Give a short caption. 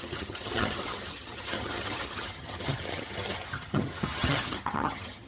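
Plastic wrapping crinkling and cardboard packaging rustling as a small appliance is unboxed.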